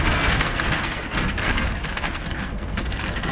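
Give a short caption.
Wire shopping cart being pushed, its wheels rolling and the metal basket clattering in a continuous rattle with a low rumble.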